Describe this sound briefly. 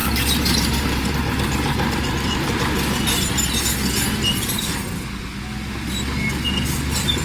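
Heavy diesel engine of earthmoving machinery running steadily under work, with a deep hum and faint scattered clicks.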